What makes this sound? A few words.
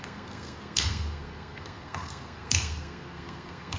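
ratchet wrench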